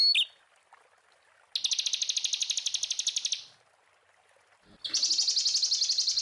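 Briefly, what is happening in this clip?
Songbird singing harsh, rapid 'tembakan' (shot) phrases.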